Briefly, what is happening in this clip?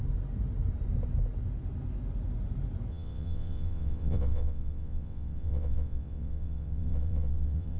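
Cabin noise of a Hyundai i20 on the move: a steady low road rumble.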